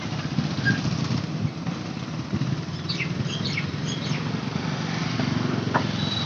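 Outdoor ambience: a steady low rumble with a short run of high, quick bird chirps about halfway through.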